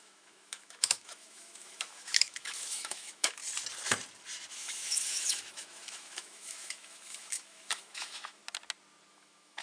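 Scattered light clicks and rustling of hands handling multimeter test leads and clips, thickest around the middle and again near the end.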